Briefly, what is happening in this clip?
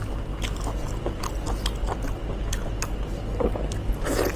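Close-miked chewing and biting of spicy braised tripe-wrapped meat: short wet smacks and clicks of the mouth and teeth, with a few louder bites. A low steady hum runs underneath.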